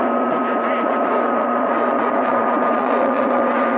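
CB radio receiver hissing with open-channel static, a thin steady whistle and a low hum held through it.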